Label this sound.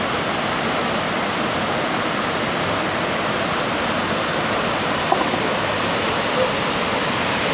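waterfall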